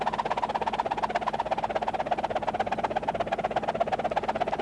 elastic wind wave. thanks Milos!